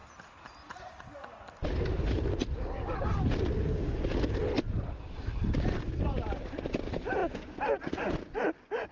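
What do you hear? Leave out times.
Wind buffeting the camera microphone and rumble from a mountain bike riding fast over a dirt trail, loud and unsteady.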